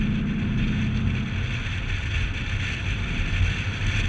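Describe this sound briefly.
Wind buffeting a hood-mounted camera's microphone over the rumble of a C6 Corvette's V8 and its tyres on the road.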